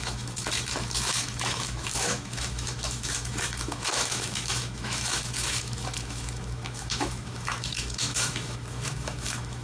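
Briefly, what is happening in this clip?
Plastic shrink wrap on a DVD case being cut with scissors and torn and peeled off, crinkling with scattered sharp snips and clicks.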